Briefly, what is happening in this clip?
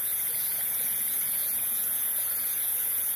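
Steady rush of a flowing stream, an even, unbroken sound.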